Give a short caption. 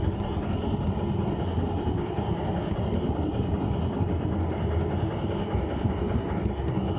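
Close-up running noise of an LGB G-gauge garden train headed by a Saxon IV K steam locomotive model: wheels rolling on the brass rails with a steady rumble and clicking over the rail joints, along with the drive motor and gears.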